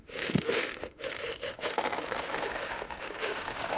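Dried field corn kernels poured from a plastic cup onto a wooden feeder platform, a continuous dense rattle of many small hard kernels that starts just after the beginning.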